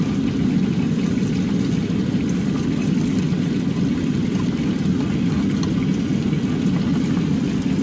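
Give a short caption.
Arancini deep-frying in hot oil.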